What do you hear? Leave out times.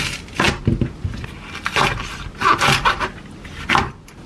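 Kitchen knife cutting through thick green onion stalks on a wooden cutting board.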